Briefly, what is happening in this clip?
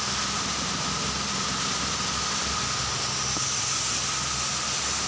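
Belt-driven shaker grinder (sugar pulverizer) running steadily while grinding sugar into powder. It makes a loud, even rush with a steady high whine.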